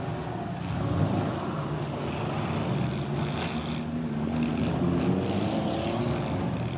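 Several mid-size demolition derby cars' engines running and revving together in a steady, loud drone, with a brief sharp burst of noise about three and a half seconds in like a crash between cars.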